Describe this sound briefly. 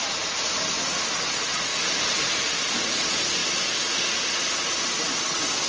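CNC laser cutter cutting 18 mm brass plate: the assist-gas jet blowing through the cut makes a loud, steady hiss.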